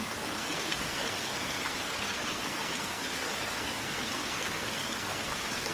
Der Brunnen aufgenommen weiter weg.
Salzburg, Austria, 17 April 2007, ~23:00